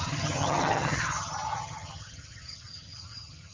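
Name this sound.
vehicle engine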